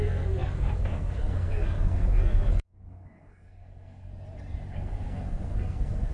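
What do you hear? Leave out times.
Outdoor car-show ambience: a steady low engine-like rumble with faint, distant voices.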